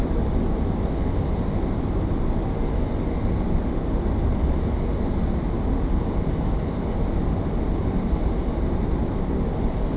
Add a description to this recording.
recorded in the back of a restaurant, near the delivery ramp and staff entrance. you can hear staff laughs and conversations through the buzz of AC units. (roland r-07)